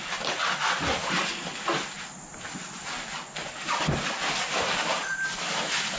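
Soft rustling and handling of cloth as an obi sash is wrapped and tied over a cotton yukata, with one sharp short sound about four seconds in.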